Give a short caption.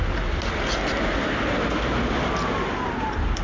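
Aerosol spray-paint can hissing on and off, over a steady low rumble of street traffic, with scattered light clicks.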